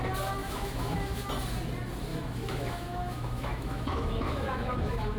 Gongzheng St., Fenglin Township - Inside the restaurant
Inside the restaurant
Binaural recordings
Hualien County, Taiwan, December 2016